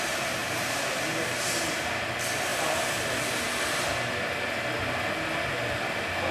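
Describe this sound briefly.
Servo-hydraulic test system running steadily while it cyclically loads a CFRP-repaired prestressed concrete girder in a fatigue test: a constant machine hum and hiss with a few steady tones.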